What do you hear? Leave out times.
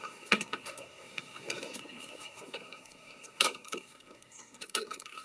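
Scattered small clicks and snips of plastic as robot-kit parts are cut from their plastic frames.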